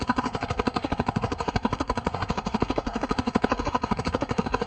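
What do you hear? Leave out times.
Smart Parts NXT Shocker paintball marker firing rapid, continuous strings of shots on high-pressure air, emptying paint as fast as it will shoot for an efficiency test.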